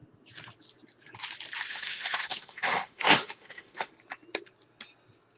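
Plastic wrapper of a baseball card pack being torn open and crinkled by hand: a dense crackling that is strongest in the middle, with several sharp crackles, the loudest just after three seconds in.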